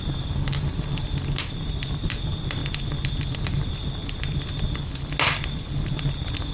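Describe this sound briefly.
Campfire crackling with frequent small pops and four louder snaps spread through, over a steady low rumble. Crickets trill steadily in the background as one unbroken high note.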